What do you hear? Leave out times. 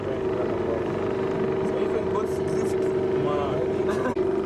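Boat outboard motor running at a steady, even pitch while under way, over the rush of water from the wake. A few brief snatches of voices are heard.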